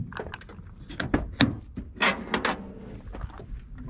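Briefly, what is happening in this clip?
Knocks, clicks and thumps of a car's seats and interior being handled by hand.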